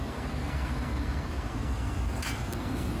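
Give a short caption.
Road traffic passing close by: a steady rumble of engines and tyres, with engine tones rising and falling as vehicles go past.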